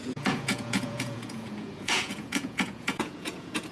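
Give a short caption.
Chef's knife chopping on a plastic cutting board, cutting garlic, red chili and scallions: a long series of sharp knocks, irregular, with quick runs of strokes.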